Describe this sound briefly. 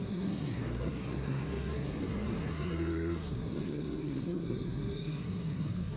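YCF SM 190 Daytona pit bike's single-cylinder four-stroke engine heard from on board, revving up and dropping back over and over.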